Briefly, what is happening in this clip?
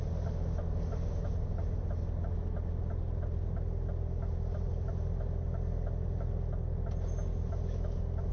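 Scania R450 lorry's 13-litre straight-six diesel engine running steadily under way, heard from inside the cab as a deep, even drone with road noise.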